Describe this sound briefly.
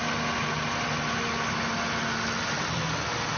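Allis-Chalmers 8030 tractor's 7.0-litre six-cylinder diesel engine running, its engine speed stepping up and down several times.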